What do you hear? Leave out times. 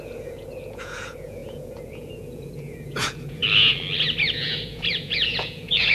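Large birds of prey screeching.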